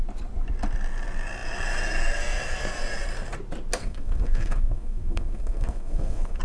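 Vintage model train locomotive running on track: a thin, high electric-motor whine that fades in and out, over a low hum, with a few sharp clicks.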